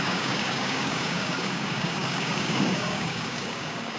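Steady rumble of idling trucks and city street traffic, easing off a little near the end.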